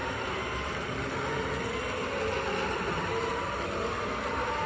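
Märklin model train running along the track: a steady electric-motor whir with a faint, slightly wavering whine.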